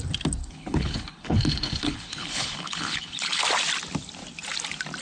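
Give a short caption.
Water splashing and knocking against a kayak hull as a hooked smallmouth bass is scooped into a landing net alongside.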